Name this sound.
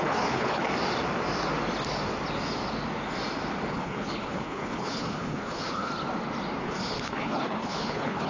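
subway train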